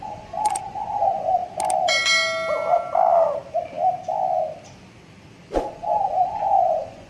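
Spotted dove (tekukur) cooing in a run of phrases, then a second shorter phrase about five and a half seconds in. A few sharp clicks and a bell-like ding come about one and a half seconds in.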